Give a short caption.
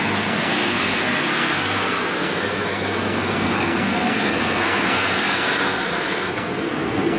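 Transport for Wales diesel multiple unit, including Class 153 unit 153 382, running past along the platform: diesel engine and wheels on the rails.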